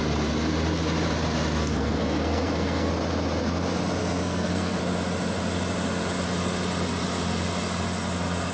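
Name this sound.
backhoe loader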